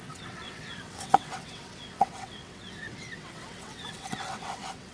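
Cleaver cutting limes on a wooden chopping board: two sharp knocks a little under a second apart, then a few softer cuts near the end. Chickens cluck in the background.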